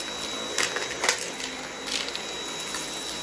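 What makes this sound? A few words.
vacuum cleaner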